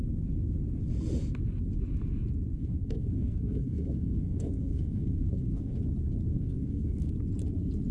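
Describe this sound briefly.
Steady low rumble of wind buffeting the action camera's microphone, with a few faint small clicks over it.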